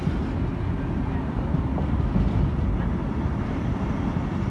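Container wagons of a freight train rolling past on the track: a steady low rumble.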